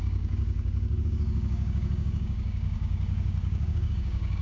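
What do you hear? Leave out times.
Side-by-side UTV engine running steadily at low speed while crawling over a rough dirt trail, as a low drone.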